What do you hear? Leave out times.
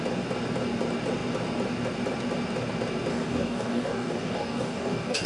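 Steady droning hum of a workshop heater.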